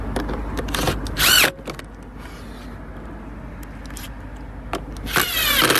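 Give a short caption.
Cordless drill driving screws into a plastic instrument-cluster housing in several short bursts, with clicks and knocks as the housing and screws are handled.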